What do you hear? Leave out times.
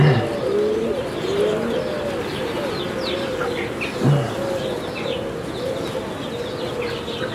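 Honey bees buzzing around an open hive, their hum wavering as individual bees fly close past. Faint bird chirps come through above it.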